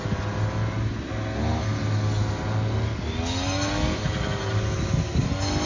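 Petrol brush cutter's small engine running steadily, its pitch rising and falling several times as it is throttled up to cut rice stalks.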